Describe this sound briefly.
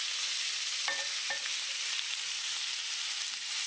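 Fish fillet pieces sizzling steadily in hot oil in a non-stick frying pan, with a few light scrapes and knocks of a plastic spatula as the pieces are stirred and turned.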